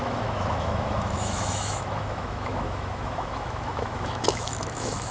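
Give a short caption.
Steady low rumble of wind on the microphone by the water.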